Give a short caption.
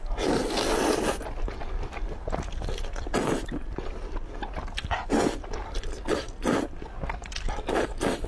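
Close-miked mukbang eating of spicy rice noodles.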